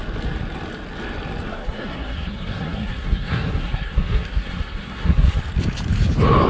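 Wind buffeting the microphone of a rider's camera during a road-bike ride, a gusty low rumble. Near the end a brief high-pitched tone sounds over a louder gust.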